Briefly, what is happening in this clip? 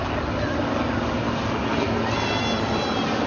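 HAL Dhruv display helicopters flying over at low height, their rotor and turbine noise loud and steady.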